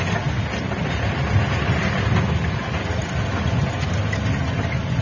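Off-road vehicle's engine running with a steady low rumble while it drives along a rough dirt track, heard from inside the cabin.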